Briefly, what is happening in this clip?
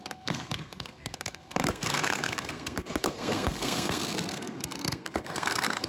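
Fireworks going off: a steady run of sharp bangs with crackling between them.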